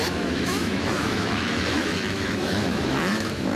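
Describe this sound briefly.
Several motocross bike engines revving together as a pack races by, their pitch rising and falling continually as riders open and close the throttle.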